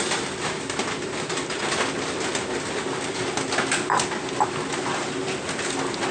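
Water boiling in a stainless steel pot on a gas stove as papaya flowers are tipped in, with a low steady hum over the hiss of the boil. Two light knocks about three and a half seconds in.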